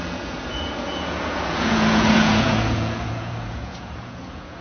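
A motor vehicle driving past, its engine hum and road noise swelling to a peak about two seconds in, then fading away.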